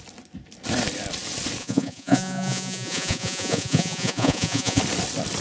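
Plastic mailing bag rustling and crinkling as it is handled and pulled away from a boxed knife, starting about half a second in and going on continuously.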